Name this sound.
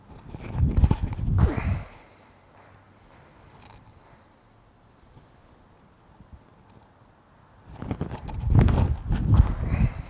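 jump landing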